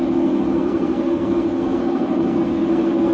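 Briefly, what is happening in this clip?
Electric potter's wheel motor running with a steady hum while a tall clay form is worked on the spinning wheel head.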